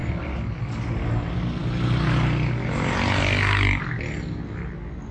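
A motor vehicle's engine passing close by on the street. It grows louder to a peak about three and a half seconds in, then falls away suddenly.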